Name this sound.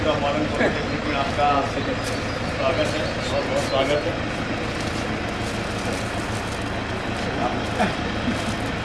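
people talking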